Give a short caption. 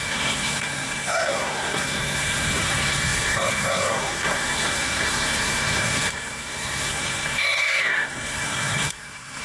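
Small tractor engine running steadily as it hauls a loaded log trailer, with a small child's high, sliding calls several times over it.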